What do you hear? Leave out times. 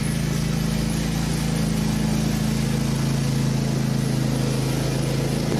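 Petrol engine of a John Deere ride-on lawn mower running steadily.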